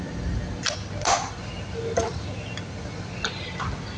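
A few faint, sharp taps spread across a few seconds, the loudest a little over a second in, over quiet room tone.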